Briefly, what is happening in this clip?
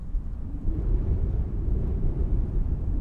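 Airliner's jet engines passing close by.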